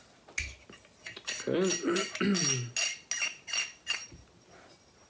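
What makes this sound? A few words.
lightsaber hilt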